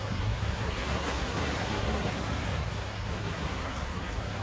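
Sea surf washing against a rocky shore, a steady rush of waves, with wind buffeting the microphone and adding a low rumble.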